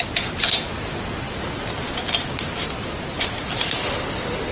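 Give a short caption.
Small irregular clicks and light taps of TIG torch parts being handled and fitted together by hand: a ceramic cup and collet parts going onto the torch head. The clicks come in short clusters, about fifteen in all.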